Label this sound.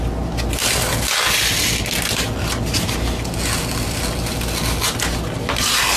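paper mailer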